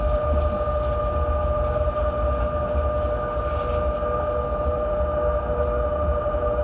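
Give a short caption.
Electric train running along the track, heard from the cab: a steady low rumble with a steady whine of several held tones over it.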